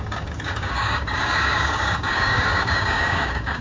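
Ghost-hunting spirit box sweeping through radio stations: a steady hiss of radio static, broken up by quick clicks and short gaps as it scans.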